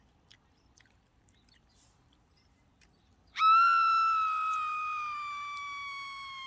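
A man's high falsetto squeal, starting about halfway through, held for about three seconds while it slowly falls in pitch and fades, then breaks off. It is a reaction to a sharply vinegary dipping sauce.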